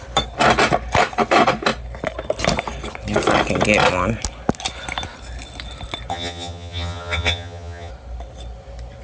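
A spoon clinking and scraping in a glass jar of dried cocolmeca root, with the chunks rattling. It comes as two busy bursts of clatter in the first half, then scattered light clicks.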